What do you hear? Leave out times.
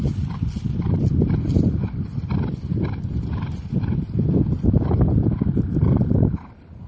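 Hoofbeats of a Polish Arabian horse cantering on grass under a rider, a run of repeated knocks over low rumbling.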